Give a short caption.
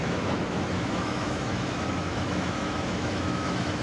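Cat 345CL hydraulic excavator's diesel engine and hydraulics running steadily under load while it digs shot rock: a continuous loud drone with a steady hum.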